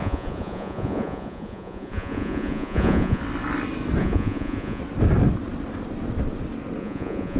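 Enduro dirt bike engine running while riding along a dirt track, mixed with wind rumble on the helmet-mounted microphone, with several loud surges of rumble.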